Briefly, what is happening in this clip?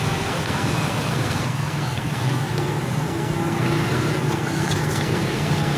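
Steady low rumble of a motor vehicle engine running nearby.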